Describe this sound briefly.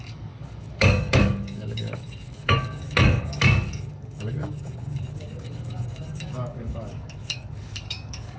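A thin metal tool striking and scraping the rusty wheel hub of a car's brake disc assembly, each hit a sharp ringing metallic clink.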